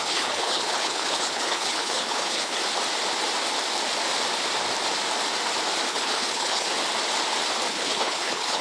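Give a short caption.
Muddy floodwater rushing down a flooded street in a steady, loud, unbroken rush of water.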